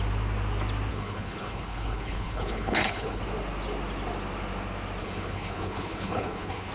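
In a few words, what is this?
dog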